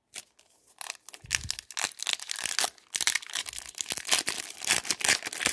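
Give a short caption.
Foil wrapper of an Upper Deck Series 2 retail hockey card pack being torn open and crinkled by hand.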